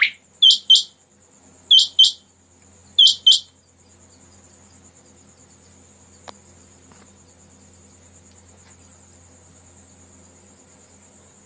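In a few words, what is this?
quail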